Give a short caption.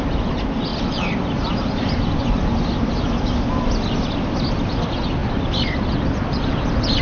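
A flock of birds calling: many short, high calls, often falling in pitch, repeating throughout over a steady outdoor noise.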